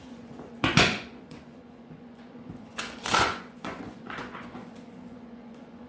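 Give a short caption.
A hand-held oracle card deck being shuffled.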